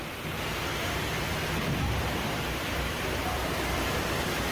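Water rushing in an indoor waterslide flume as a rider slides down it: a steady loud rush with a brief low surge about two seconds in.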